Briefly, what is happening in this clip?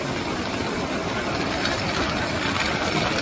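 Electric fire-hose rolling machine running steadily as it winds a flat fire hose onto its reel. The steady mechanical sound grows slowly louder as the reel fills.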